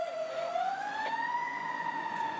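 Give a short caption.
Fire engine siren wailing on a Pierce Arrow XT engine running on an emergency call.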